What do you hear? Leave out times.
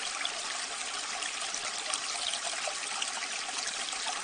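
A small stream flowing, a quiet, steady, even rush of water with no change.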